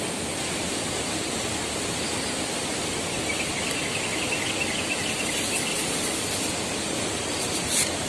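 Steady, even rush of stream water flowing, with faint high chirping partway through and a brief sharp tick near the end.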